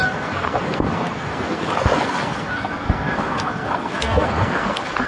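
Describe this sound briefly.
River water rippling and lapping against a kayak's hull at the waterline as it drifts through a shallow riffle, with a few sharp knocks and clicks against the boat.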